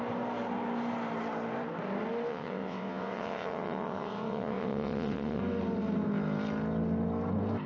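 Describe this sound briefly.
Several drift cars sliding in close tandem: their engines rev up and down on and off the throttle over the hiss and squeal of the spinning, sliding rear tyres.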